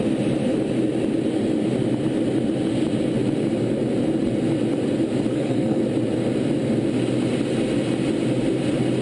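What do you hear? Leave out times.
Steady, unchanging in-flight noise of a T-38 Talon twin-turbojet trainer, airflow and engine drone heard from on board the aircraft.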